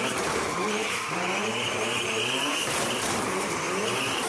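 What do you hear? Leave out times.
Nissan Silvia S15 drift car drifting.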